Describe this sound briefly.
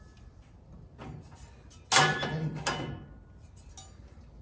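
Perforated metal grill-guard panels clanking and knocking as they are handled and set into the guard frame on the tractor's front.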